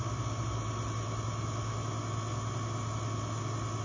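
Refco vacuum pump running steadily with a low, even hum and hiss while it pulls a deep vacuum on a newly installed air-conditioning system during its final evacuation.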